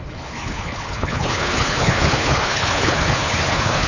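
Sea waves breaking and washing onto a sandy beach, fading in over the first two seconds, then steady.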